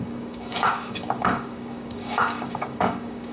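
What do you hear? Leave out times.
Chef's knife cutting carrot into small oblique pieces on a wooden cutting board.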